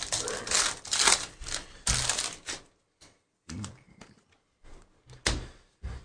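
Foil wrapper of a Prizm football hobby pack being torn open and crinkled for about three seconds, then a few short scuffs as the stack of cards is handled and fanned out.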